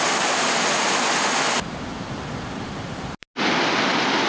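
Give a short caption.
Shallow river rushing over stones, a steady noise that changes abruptly in level several times.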